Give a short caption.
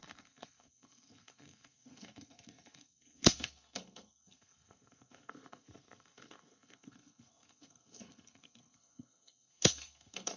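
Staple gun firing staples through leather into a chair-seat board.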